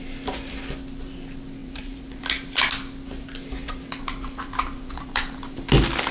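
Scattered plastic clicks and taps of a handheld walkie-talkie and AA batteries being handled as batteries are fitted into its battery compartment, with the loudest knock about five and a half seconds in.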